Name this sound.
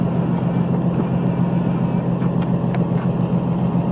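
truck engine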